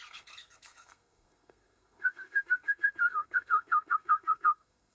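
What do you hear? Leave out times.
Eastern rosella calling.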